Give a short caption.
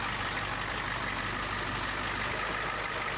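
Ford pickup truck engine idling steadily, cold, just got running again after water was cleared from its fuel.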